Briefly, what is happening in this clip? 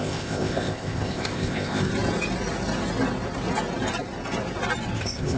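A 1966 Chevy off-roader's engine running at low speed over a rough dirt trail, heard from inside the cab, with a few light knocks and rattles.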